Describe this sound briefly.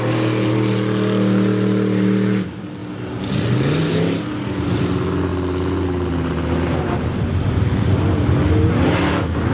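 Big-engined mega mud trucks revving hard at full throttle as they plough through a mud bog, their tyres churning and throwing mud.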